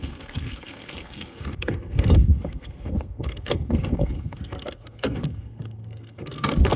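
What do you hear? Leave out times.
Metal hand tools and a roller frame clinking and knocking against each other and a plastic tub as they are cleaned in acetone: irregular clicks and knocks.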